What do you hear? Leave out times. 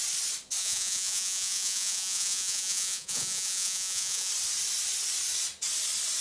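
Air-fed spray gun spraying Raptor Liner bed-liner coating, a loud steady hiss.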